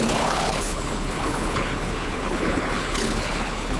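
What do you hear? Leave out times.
Industrial sawmill log-processing machinery running: the clatter and rumble of spiked feed rollers and chain conveyors moving logs and timber.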